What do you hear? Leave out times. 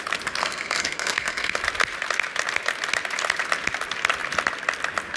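Audience applauding.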